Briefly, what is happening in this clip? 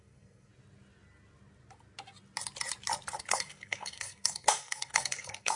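A metal fork whisking beaten egg mixture in a bowl.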